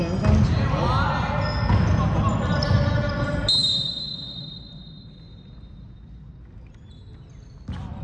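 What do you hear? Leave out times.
Basketball bouncing on a hardwood court with shoe squeaks and players' shouts echoing in a large sports hall.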